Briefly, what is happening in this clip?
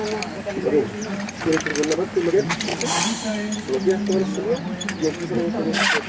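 Nylon weight belt with lead weights being wrapped around the waist and buckled: light clicks of the buckle and weights and short rasps of webbing pulled through the buckle.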